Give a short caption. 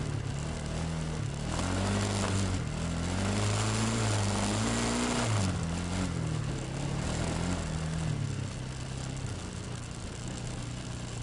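Yamaha Bruin ATV's single-cylinder four-stroke engine running under way, its pitch rising and falling over and over as the throttle is worked.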